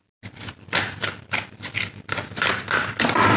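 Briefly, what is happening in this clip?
A tarot deck being shuffled by hand: cards sliding and slapping against each other in a run of quick sharp clicks and rustles.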